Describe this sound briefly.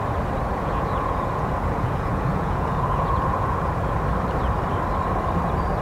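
Distant jet airliner engines at taxi power as a Boeing 747 freighter rolls past an Airbus A380: a steady whining hum over low rumble.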